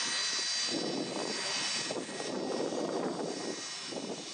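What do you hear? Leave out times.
Gulfstream business jet's two rear-mounted turbofan engines running at low taxi power as it rolls slowly along the runway: a steady high whine over a rushing rumble that swells and fades.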